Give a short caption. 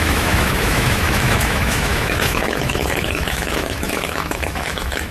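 Heavy typhoon rain falling as a steady hiss.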